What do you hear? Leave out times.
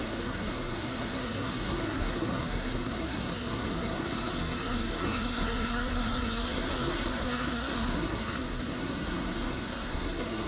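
Car engine and road noise heard from inside the cabin while driving at low town speed; the engine note rises and falls a few times as the car slows and pulls away.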